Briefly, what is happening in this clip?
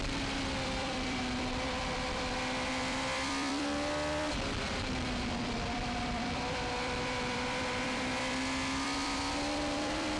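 Suzuki GSX-R1000 K3's inline-four engine under race throttle, revs rising and falling through the gears.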